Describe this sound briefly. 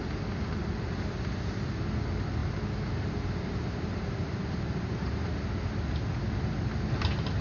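Steady low rumble of a Greyhound coach's diesel engine and tyres on the road, heard from inside the passenger cabin.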